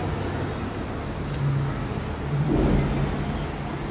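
Road traffic noise: a steady rumble, with a vehicle engine swelling briefly about two and a half seconds in.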